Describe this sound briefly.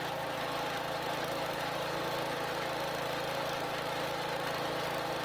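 Craftsman 27-ton log splitter's small gas engine pull-started, catching at once and running steadily.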